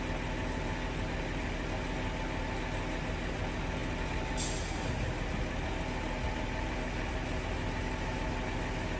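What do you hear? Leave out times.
Car transporter truck's diesel engine running steadily at idle while the trailer's hydraulics move the upper deck.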